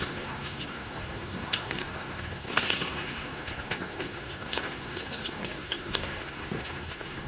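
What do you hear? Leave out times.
Chana dal vadas deep-frying in hot oil in an aluminium pot.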